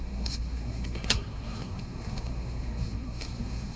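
Glossy trading cards being flipped through by hand: light rustles and clicks of card stock, the sharpest about a second in and another near the end, over a steady low hum.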